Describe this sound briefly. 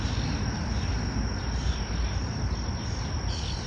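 Insects chirring in one steady high unbroken tone, with short high chirps scattered throughout and a constant low rumble underneath.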